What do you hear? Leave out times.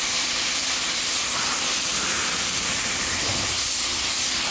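Harbor Freight 1750 psi electric pressure washer spraying: a steady hiss of the high-pressure water jet hitting SeaDek foam deck padding, with a faint steady hum underneath. The hiss swells briefly a few times as the wand sweeps to new spots.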